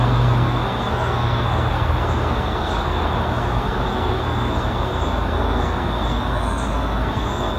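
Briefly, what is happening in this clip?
Steady outdoor background noise.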